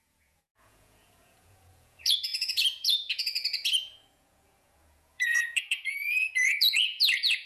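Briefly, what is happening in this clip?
Orange-headed thrush singing loudly in bursts of quick, varied whistled notes.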